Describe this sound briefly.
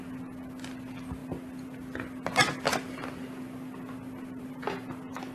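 Scattered light clicks and knocks of a multimeter's test leads and a small rotary switch being handled on a tabletop.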